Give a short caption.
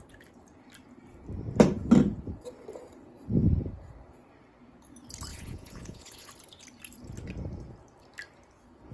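Water poured from a plastic cup into small metal cups, dribbling and dripping, with a few knocks and clatters as the cups are handled and set on the table.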